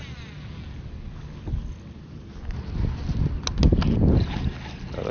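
Wind rumbling on the camera microphone, with a louder gust about three and a half seconds in and scattered light clicks of handling.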